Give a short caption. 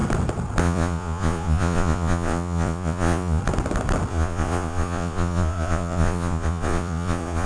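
Aerial fireworks shells bursting in a loud, rapid, continuous barrage, the bangs and crackles running into one another.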